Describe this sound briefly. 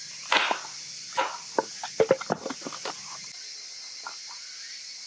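Dry firewood being split.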